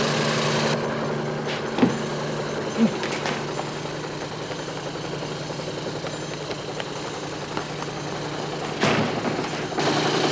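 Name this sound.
rifle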